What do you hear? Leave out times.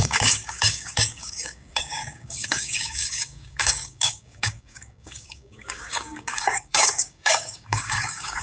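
Metal spoon stirring a runny egg and onion mixture in a stainless steel bowl, with rapid clinks and scrapes against the bowl's side.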